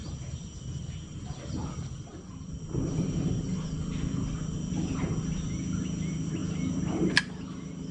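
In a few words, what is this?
engine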